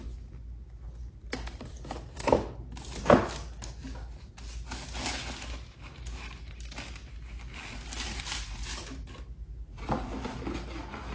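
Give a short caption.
Paper prints and plastic sleeves rustling and crinkling as they are slid into and pulled out of a desktop paper organizer, with a few sharp clicks and taps among them.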